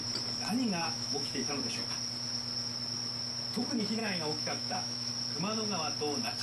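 A steady high-pitched tone, unbroken, over a low hum, with a voice speaking in short phrases in the background.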